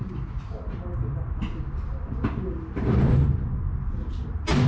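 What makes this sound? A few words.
revolver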